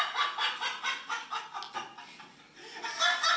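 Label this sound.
laughter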